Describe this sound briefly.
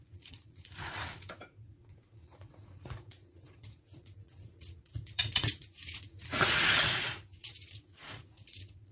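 Pizza cutter wheel rolling and scraping across a metal pizza pan as it cuts through a thick savoury pancake: a series of scrapes and light metallic clinks.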